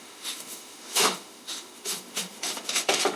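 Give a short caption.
NutriBullet blade assembly being unscrewed from its plastic blending cup by hand.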